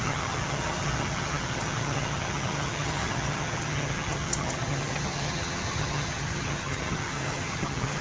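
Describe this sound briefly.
Steady road and engine noise heard inside a moving taxi's cabin, a low hum under a rushing haze.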